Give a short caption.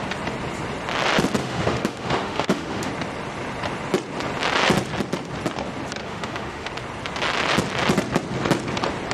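Aerial fireworks display: a continuous run of shell bursts and crackles.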